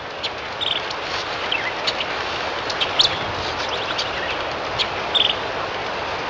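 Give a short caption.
Open-countryside ambience.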